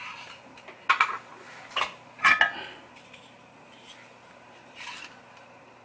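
Small metal tools clinking and clattering against the opened mouse and the bench, several sharp clinks in quick succession between about one and two and a half seconds in, with softer rustling around them.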